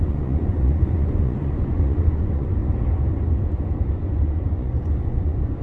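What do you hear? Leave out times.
2021 DAF CF 480 lorry under way: a steady low rumble of engine and road noise.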